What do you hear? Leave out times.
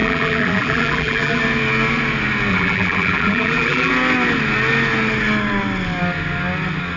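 Snowmobile engine running under a rider, its pitch rising and falling again and again as the throttle is opened and eased off.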